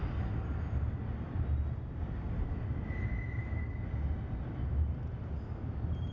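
New York City Subway train running away around curved elevated track, heard as a steady low rumble, with a brief high wheel squeal about three seconds in.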